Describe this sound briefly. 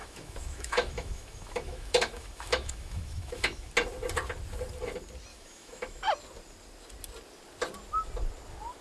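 Scattered knocks and clicks over a low rumble that comes and goes.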